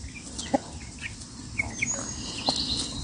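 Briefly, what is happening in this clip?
Chickens foraging, giving faint, short, soft clucks and brief high peeps.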